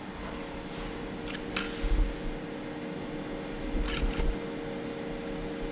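Steady machine hum holding two even tones, with a few sharp clicks and dull low bumps about one and a half seconds in and again about three and a half seconds in.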